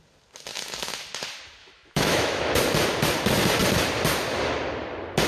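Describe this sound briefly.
Funke Titanblitz 3 firecracker going off.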